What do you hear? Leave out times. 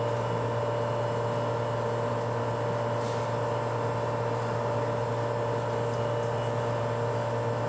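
Steady mechanical hum.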